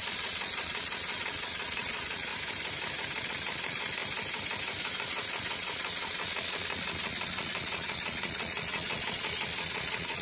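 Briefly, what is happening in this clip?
HighTex 7273CNC heavy-duty programmable pattern sewing machine stitching stiff winch-strap webbing with very thick thread.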